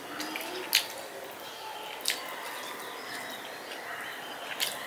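Eating by hand from a steel plate, rice and curry being mixed with the fingers, with three sharp clicks: about a second in, a little past two seconds, and near the end.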